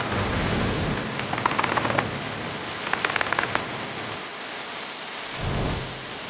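A steady rushing noise of tyres and wind, with two short bursts of rapid clattering about one and a half and three seconds in, as a sedan drives over a row of rubber speed bumps. A brief low swell comes about five and a half seconds in.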